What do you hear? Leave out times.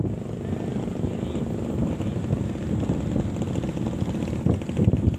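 Motorcycle engine running at road speed, mixed with wind rushing over the microphone of the moving bike.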